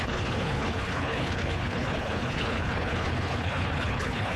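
Steady, loud rumble with a hiss over it at a charcoal grill where skewered whole sea bream are roasting, with two faint ticks.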